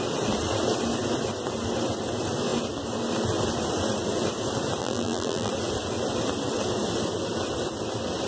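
T-bone steak sizzling steadily in hot avocado oil in a nonstick frying pan as it browns on its second side.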